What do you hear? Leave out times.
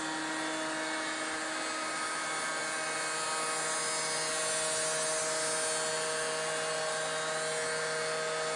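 Large five-axis CNC router milling solid wood: the spindle runs with a steady whine while the cutter hisses through the timber.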